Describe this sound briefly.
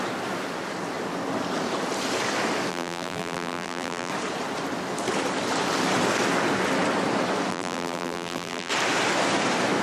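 Waves washing onto a coral reef shore: a steady wash of surf.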